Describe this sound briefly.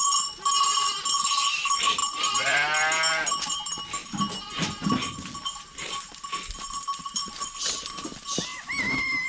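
Goats bleating several times among a herd, over the steady ringing and clinking of small bells worn by the animals.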